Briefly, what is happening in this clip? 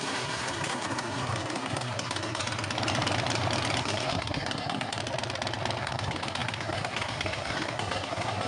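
Harley-Davidson 96-cubic-inch Twin Cam V-twin, stage one, running through Freedom Performance Declaration Turnout straight pipes, idling steadily and loud.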